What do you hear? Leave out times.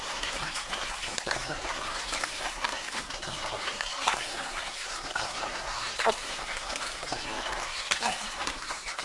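River water rushing steadily, with many small splashes throughout.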